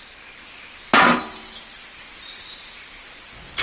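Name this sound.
knocks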